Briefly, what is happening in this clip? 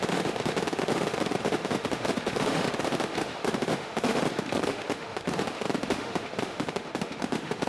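Finale of a Category 3 firework display: a dense, continuous barrage of bangs, shell bursts and crackle, with hardly a gap.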